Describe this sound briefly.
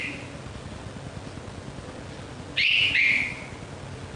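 Newly fledged red-vented bulbul chick calling.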